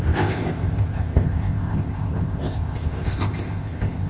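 Steady low rumble of a Daihatsu manual car's engine and tyres, heard from inside the cabin while driving slowly.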